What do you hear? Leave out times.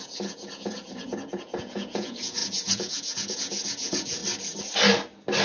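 Sandpaper and a sanding block rubbing back and forth over the coated metal body and bed of an old sewing machine, in irregular scratchy strokes.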